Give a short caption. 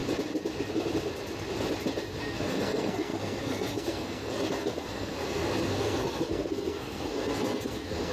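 A train running on its rails, heard from on board: a steady rumble with the clatter of wheels over the track.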